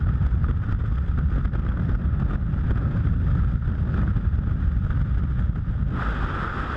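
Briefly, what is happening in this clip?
Freefall wind rushing over the camera's microphone: a loud, steady buffeting of air that changes in tone abruptly several times.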